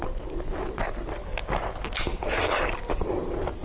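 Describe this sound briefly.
Close-miked chewing and crunching of fried chicken parts and rice eaten by hand: a dense run of irregular crisp crunches and wet mouth clicks, with a few longer noisy swells.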